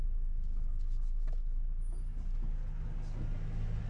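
Cabin sound of a Datsun redi-GO automatic creeping forward from a standstill: a steady low rumble of its small petrol engine and the road, with an engine hum growing stronger near the end.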